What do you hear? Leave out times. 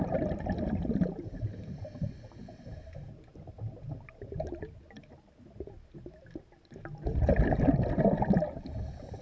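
A diver breathing underwater.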